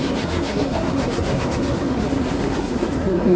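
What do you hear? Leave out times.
A long sushi knife drawn through a block of raw tuna loin, making soft rubbing strokes against the flesh, over steady background noise.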